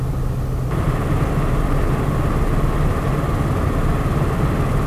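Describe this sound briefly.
Noiseblocker NB-eLoop X B14-P 140 mm fan on a radiator.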